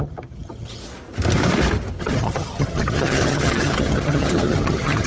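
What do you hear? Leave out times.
Shopping bags rustling and crinkling as they are lifted and shifted in a dumpster, with light knocks of handled items.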